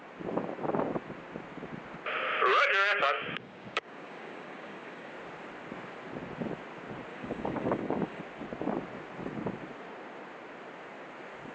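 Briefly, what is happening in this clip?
Marine VHF radio traffic on the pilots' channel, heard through a radio speaker.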